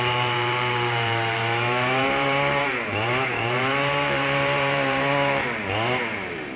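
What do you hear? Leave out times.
Two-stroke chainsaw cutting through a log at high revs.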